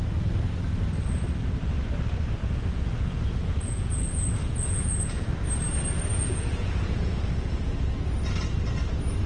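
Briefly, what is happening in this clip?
Wind buffeting a moving camera's microphone as a steady low rumble, over passing car traffic on a city road.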